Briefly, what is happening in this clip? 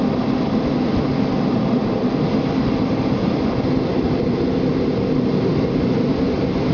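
Cockpit noise of a Canadair CT-114 Tutor jet in formation flight: its single J85 turbojet and the rushing air make a steady, loud drone with a constant low hum and an even hiss.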